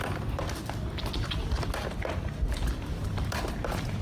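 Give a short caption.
Irregular sharp clicks and scuffs of steps on concrete pavement, about ten in all.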